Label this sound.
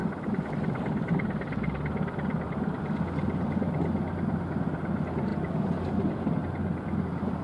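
ship engine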